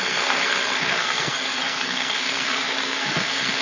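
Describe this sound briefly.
Align T-Rex 700 electric RC helicopter spooling up.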